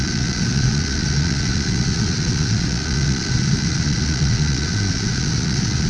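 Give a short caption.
Cooling fans of GPU mining rigs running steadily: an even rush of air over a low hum, with a few thin, steady whining tones.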